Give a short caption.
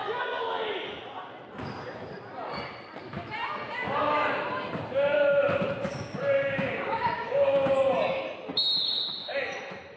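Basketballs bouncing on a hardwood gym floor during a youth game, with indistinct shouting from players, coaches and spectators echoing in the hall.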